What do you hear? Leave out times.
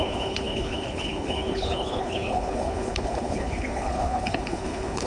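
A bird calling.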